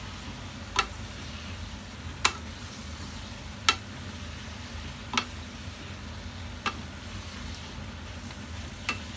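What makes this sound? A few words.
stir-frying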